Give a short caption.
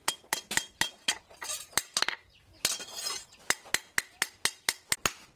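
Hand hammer forging red-hot disc-plough steel on a steel anvil.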